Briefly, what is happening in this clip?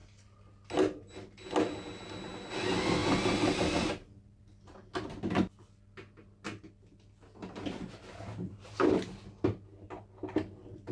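A washing machine's plastic drum sensor being unscrewed with a stubby screwdriver and worked loose by hand: a string of sharp clicks and knocks.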